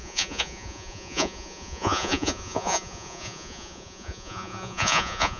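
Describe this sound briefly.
Plastic storage boxes being handled and rummaged through: lids and boxes knock and clatter in a few sharp clicks.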